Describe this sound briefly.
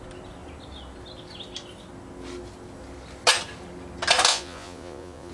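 A few sharp metal clanks and clinks of tools and parts being handled on a Willys 4-134 engine.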